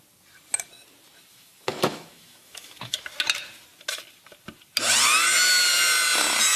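A few clinks and taps of glass bowls as flour is tipped into cookie batter, then an electric hand mixer switches on suddenly about four and a half seconds in and runs steadily, its pitch sinking slightly just after it starts as it beats the flour in.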